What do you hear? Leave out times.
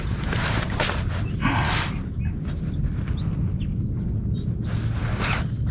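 Irregular rustling, crunching and scraping of a nylon landing net and fishing mat being handled as a caught carp is pulled free of the mesh, with a few sharper clicks and a steady low rumble underneath.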